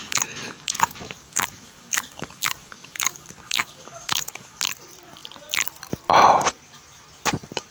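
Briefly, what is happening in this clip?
Close-miked chewing of chicken in chili sambal with rice.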